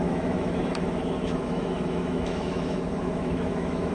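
Steady engine drone from a motor running throughout, with one sharp click about a second in.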